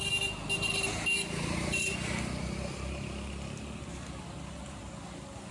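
A vehicle horn tooting four times in quick succession, all at one pitch, over the low running of a heavy diesel engine, which keeps going after the horn stops.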